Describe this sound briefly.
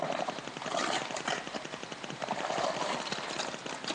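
Cardboard cookie-mix box being pried open by hand.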